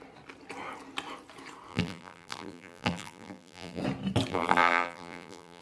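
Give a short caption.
Wet, greasy sounds of a whole roast duck being pulled and torn apart by hand, close to the microphone, with chewing and mouth sounds.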